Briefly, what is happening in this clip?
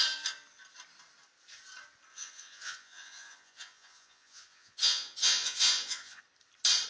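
Steel hammer driving a drift against the cast rear hub carrier of a Jaguar XJ, knocking out the hub bearing cups.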